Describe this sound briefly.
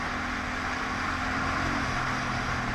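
Yamaha Ténéré 700's parallel-twin engine running as the bike rides a gravel track, with wind and tyre noise over the engine note.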